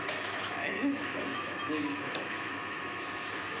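Indistinct murmured talk among several people in a small room, low and broken, over a steady background hum.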